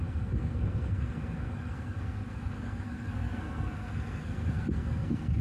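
Toyota Land Cruiser 80-series engine running slowly and steadily as the truck crawls across beach sand, with a low hum. From about five seconds in, wind buffets the microphone in growing gusts, louder than the engine.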